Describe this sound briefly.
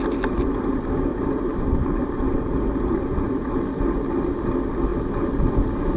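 Steady rumble of road and wind noise from a camera on a moving bicycle, tyres on a wet road, with a DAF truck following close behind.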